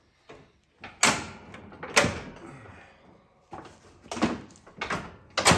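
Steel lift-arm pin and mower deck bracket on a John Deere lawn tractor knocking and clanking as the pull pin is jerked out and the deck comes free of its rear lifting arm. There are several separate knocks, and the loudest clatter comes near the end.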